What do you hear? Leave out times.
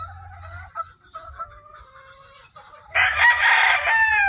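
Chickens in a pen.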